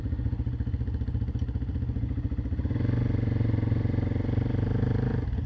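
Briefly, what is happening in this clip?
Engine of a bike ridden slowly, running steadily at low revs.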